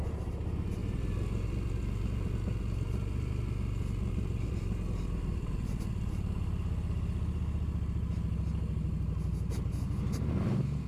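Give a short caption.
Yamaha V Star 950's air-cooled V-twin running steadily at highway cruising speed, mixed with a constant rush of wind on the helmet microphone.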